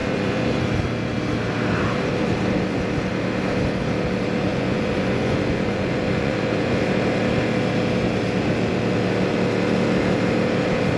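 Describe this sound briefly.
2022 Yamaha MT-07's 689 cc parallel-twin engine through a full Akrapovič exhaust, heard from the rider's seat while riding.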